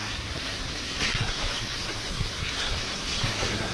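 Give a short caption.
Wind rushing over the microphone as a mountain bike rolls down a slushy, snowy dirt track, with a steady tyre rumble.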